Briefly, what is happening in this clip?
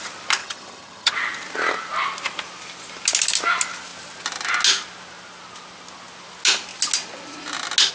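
Ratchet wrench clicking in short runs and single clicks as the DSG transmission's drain plug is tightened to torque.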